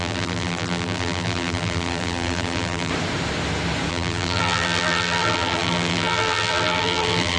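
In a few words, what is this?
diesel railcar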